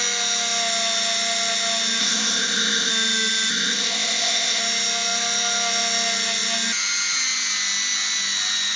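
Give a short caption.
Dremel rotary tool running at high speed with a small bit against a hollow hex socket, a steady high-pitched whine whose pitch wavers and dips now and then as the bit works the metal.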